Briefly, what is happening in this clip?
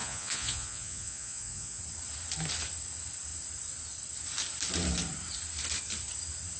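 Insects keep up a steady high-pitched drone. Brush rustles and debris is shifted around.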